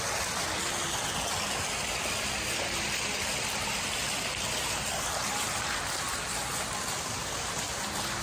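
Ornamental fountain jets splashing steadily into a shallow pool.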